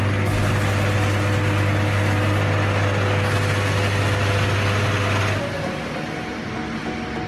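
Electric motor of tyre-fitting equipment running with a steady hum and a noisy whirr, then winding down with a falling tone about five and a half seconds in. A quieter machine sound continues after that.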